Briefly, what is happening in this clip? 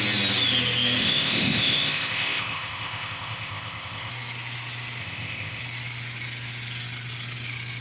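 Angle grinder with a grinding disc grinding the edges of a cut in a car's plastic rear bumper. It runs in two long passes.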